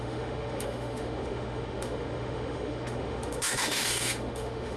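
A small toy wrapper rustling and crinkling as fingers pull it open, in one short burst a little past halfway, with a few faint ticks of handling before it.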